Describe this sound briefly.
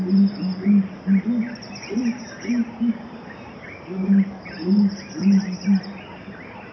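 Nature ambience of insects and birds.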